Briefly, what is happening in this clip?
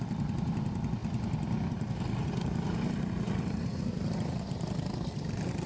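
Several dirt-track racing go-karts' small engines running hard as the pack passes through a turn, their notes overlapping and wavering up and down.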